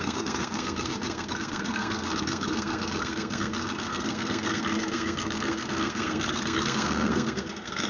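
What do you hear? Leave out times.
Drag-racing pickup truck engines running loud at the starting line.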